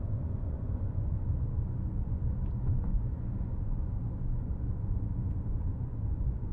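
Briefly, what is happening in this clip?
Inside the cabin of a 2022 Infiniti QX55 at moderate speed: a steady low rumble from its 2.0-litre variable-compression turbo engine and the tyres on the road.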